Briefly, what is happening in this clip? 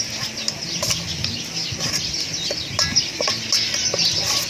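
Metal spoon clinking and scraping against a stainless steel bowl as wet chopped pandan leaves are stirred and pressed in water, in sharp irregular clicks.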